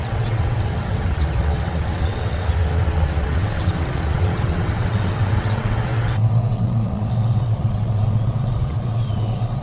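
Wind buffeting the microphone: an irregular low rumble, with a faint outdoor hiss that drops away about two-thirds of the way through.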